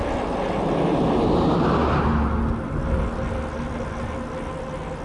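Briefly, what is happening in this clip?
Road traffic passing close by in a series of swells.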